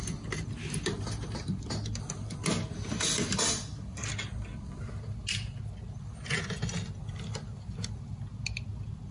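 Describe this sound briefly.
Scattered small clicks and taps of a tester screwdriver and ferruled wires being worked into the plastic screw terminals of a Siemens RDF340 thermostat, over a faint steady low hum.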